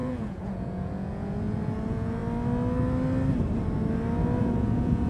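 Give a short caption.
Honda CBR929RR Fireblade's inline-four engine through an Erion Racing full exhaust, ridden on the road. It starts at a steady cruise.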